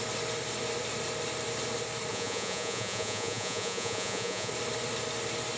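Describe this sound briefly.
A sawmill running steadily, with a constant loud mechanical drone and hum, as it works a large trembesi (rain tree) log.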